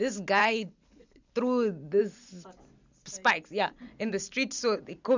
Radio Wezhira, Masvingo, Zimbabwe - Studio workshop conversation...
The recording pictures part of a workshop meeting with four of the young women members of the studio team. Sharon Mpepu, Thabeth Gandire, Chiedza Musedza, and Ivy Chitengedza are coming to the community radio and studio practice from varied professional backgrounds, but now they are forming an enthusiastic team of local journalists. Chiedza, who already came from media practice to the community radio, begins describing a situation they recently faced while gathering information in town… the others join in…